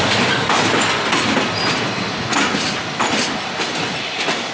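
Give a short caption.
Freight train passing close by.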